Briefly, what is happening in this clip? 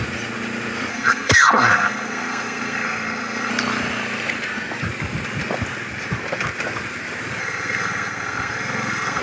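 Kawasaki Brute Force 750 ATV's V-twin engine running steadily at low speed while crawling over a rocky trail.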